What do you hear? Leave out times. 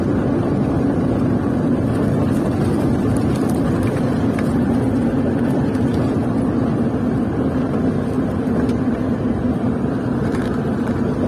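Diesel engine of a UD Quester GWE 330 tractor unit running steadily at cruising speed, with tyre and road noise, heard inside the cab.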